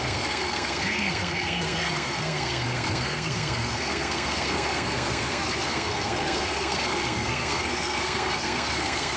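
Horse-powered burr mill grinding shelled corn into meal: a steady grinding noise, driven through a tumbling rod.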